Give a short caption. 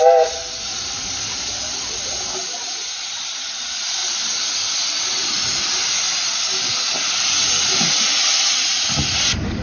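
15-inch-gauge steam locomotive starting away: a steady loud hiss of escaping steam.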